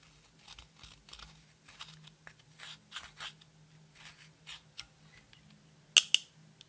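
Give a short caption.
Pressed eyeshadow being scraped and crumbled out of a plastic palette with a pointed tool: dry, irregular scratching and crackling ticks.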